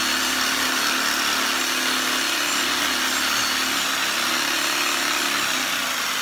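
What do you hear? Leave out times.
Sawzall reciprocating saw fitted with a grout-removal blade, running steadily as it grinds the old grout out of a joint between chiseled travertine tiles.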